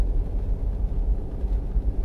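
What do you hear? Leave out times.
Van driving on a snow-covered mountain road, heard from inside the cabin.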